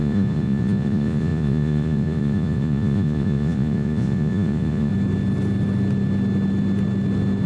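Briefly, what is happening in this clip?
Cabin drone of an ATR 42-600's turboprop engines and propellers in flight, heard from a window seat: a steady deep hum with a thin, fainter high whine on top.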